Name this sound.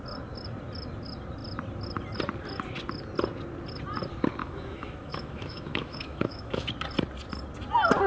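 insect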